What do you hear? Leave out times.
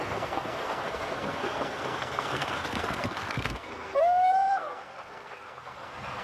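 Water rushing down a water slide around a sliding rider, a steady spray noise with water hitting the camera.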